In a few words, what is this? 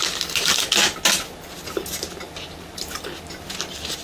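plastic wrapper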